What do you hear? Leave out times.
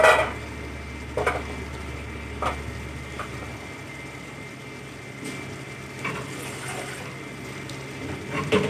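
A metal ladle clinks and scrapes against an open aluminium pressure cooker a handful of times, over the steady hiss of chicken gravy simmering inside.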